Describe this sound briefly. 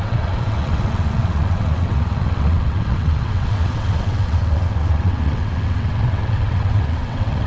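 Honda 400X's parallel-twin engine running steadily under way, mixed with wind and road noise on a bike-mounted action camera.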